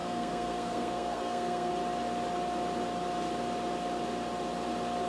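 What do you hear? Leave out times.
Shop dust collector running steadily: a constant rush of air with a steady whining tone.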